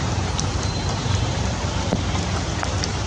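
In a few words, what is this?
rain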